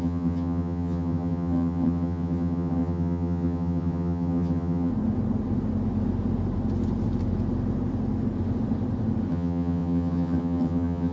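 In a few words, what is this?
car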